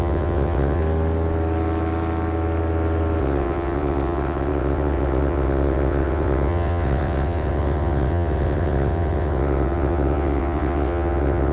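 Paramotor engine and propeller running steadily in flight, a loud drone that rises slightly in pitch at the start and then holds steady.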